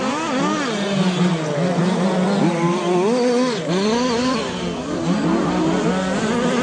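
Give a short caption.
Several radio-controlled short course racing trucks running at once, their motors rising and falling in pitch over and over as they speed up and slow down through the corners.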